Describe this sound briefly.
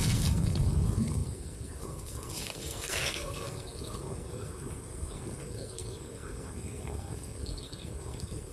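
Outdoor ambience by a canal: wind buffeting the microphone, with a deep rumble in two long stretches that start and stop abruptly. In between come faint short bird chirps and a couple of sharp clicks.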